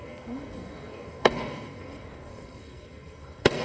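Two sharp gavel raps about two seconds apart, each ringing briefly in the large chamber over the murmur of members talking: the presiding officer gavelling the House to order.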